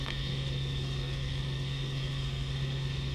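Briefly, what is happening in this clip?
Steady drone of a light helicopter's engine and rotor heard inside the cabin.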